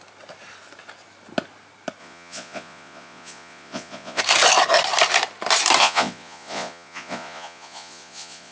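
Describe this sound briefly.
Christmas wrapping paper being torn open and crinkled by hand.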